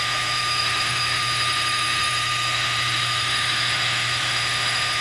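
xTool D1 Pro diode laser cutter running a slow cutting pass: its air assist gives a steady rush of air, with thin steady whines on top.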